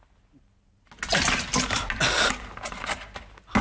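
Clattering and rattling of containers being handled at an open refrigerator, starting about a second in, with a sharp knock just before the end.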